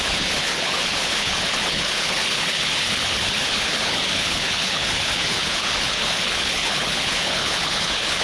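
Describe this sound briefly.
Tall alpine waterfall, the Cascade du Rouget, rushing steadily: a dense hiss of falling water with a deep rumble underneath.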